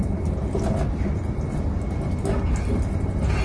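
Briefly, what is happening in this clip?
Tap water running into a stainless steel kitchen sink and over charred grilled eggplants in a metal colander, with small clicks from hands handling and peeling them.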